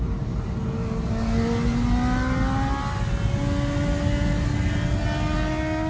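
Mahindra Thar's engine pulling hard under acceleration, heard from inside the cabin over wind and road noise; its note climbs slowly, growing louder about a second in.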